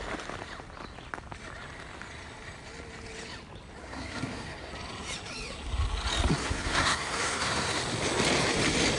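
Electric scale International Scout II RC crawler driving down a dirt trail: its motor and drivetrain running with tyres crunching over dirt and gravel. It grows louder over the last few seconds as the truck comes close.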